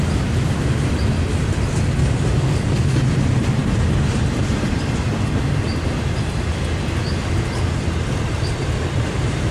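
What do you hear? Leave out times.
Double-stack intermodal well cars of a freight train rolling past.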